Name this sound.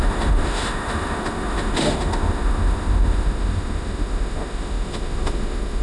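car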